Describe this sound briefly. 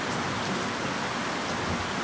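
Steady rain with distant thunder.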